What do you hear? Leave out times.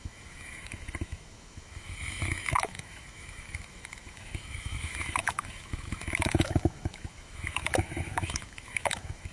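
Muffled underwater sound heard through a GoPro's waterproof housing: a low rush of water from the diver's movement, broken by sharp, irregular clicks and knocks.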